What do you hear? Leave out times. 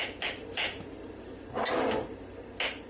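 Kitchen knife chopping sweet pickle on a plastic cutting board: sharp taps in quick, irregular runs with short pauses between.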